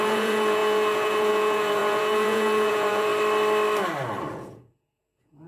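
Countertop electric blender running steadily at full speed while blending a creamy flan mixture. About three and a half seconds in it is switched off, and the motor pitch falls as it winds down to a stop.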